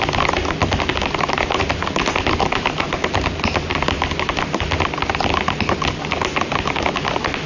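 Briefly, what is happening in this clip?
Continuous typing on an EPOMAKER DynaTab 75X mechanical keyboard: a dense, unbroken stream of key clacks. The board has little hollow ring to it.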